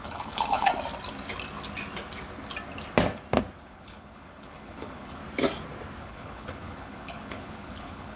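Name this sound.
cutlery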